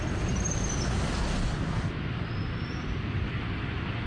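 Steady city street ambience, mostly a low rumble of road traffic.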